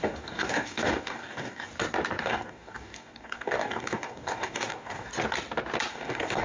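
Irregular plastic clicks, taps and rattles from a folding plastic quadcopter being handled and lifted out of its foam packaging, its arms and propellers knocking about. The clicks come in uneven clusters.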